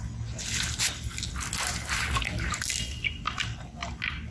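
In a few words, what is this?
footsteps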